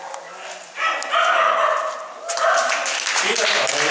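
A dog barking and yipping excitedly during an agility run. Sharp claps start about two and a half seconds in.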